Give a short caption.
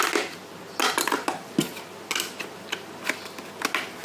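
AA batteries being pressed into the plastic battery compartment of a FlySky FS-i6X radio transmitter: a run of sharp, irregular clicks and knocks.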